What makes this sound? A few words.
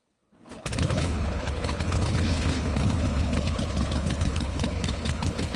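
engine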